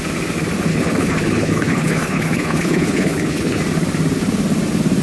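Steady low mechanical rumble of an engine running, with a constant hum; it grows slightly louder about a second in.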